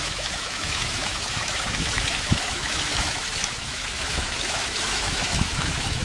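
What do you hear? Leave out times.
Tiered fountain splashing: water spills steadily from the upper basin onto the lower one in an even hiss. A few brief low rumbles stand out.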